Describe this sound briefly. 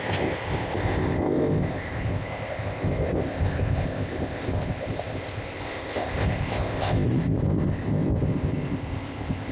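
Coaches of an Indian Railways passenger train running past at speed: a continuous rumble of wheels on rails with irregular clacks over the rail joints.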